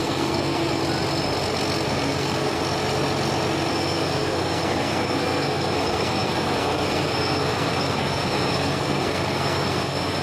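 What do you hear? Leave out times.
Sincharoenyont tracked rice combine harvester running steadily under load as it cuts and threshes lodged rice: engine and threshing machinery drone, with a thin steady high whine over it.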